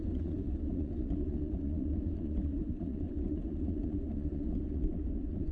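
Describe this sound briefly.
Steady rumbling rush of riding a bicycle: wind buffeting the microphone, with the tyres rolling on a concrete path.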